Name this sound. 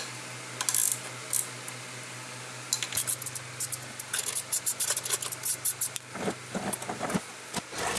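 metal clinks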